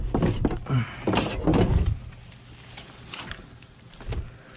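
A Sony VCR set down into a cardboard box with a single thunk, followed by a few lighter knocks and rustles of handling.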